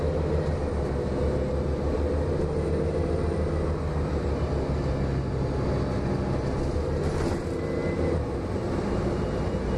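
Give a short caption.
Inside a 2004 Gillig Low Floor transit bus under way: steady engine drone and road rumble.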